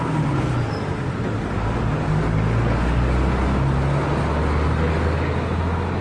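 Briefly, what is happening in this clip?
Road traffic going by: a steady rumble of motor vehicles with engine notes rising and falling.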